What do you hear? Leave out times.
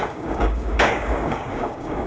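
Irregular knocking and clattering mixed with bursts of deep rumble, part of a looped sound-design piece.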